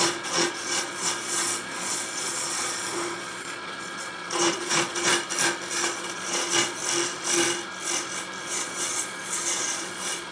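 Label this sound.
wood lathe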